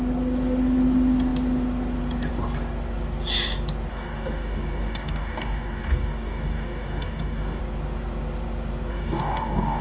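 Computer mouse buttons clicking now and then: several separate faint clicks, some in quick pairs, over a low steady hum.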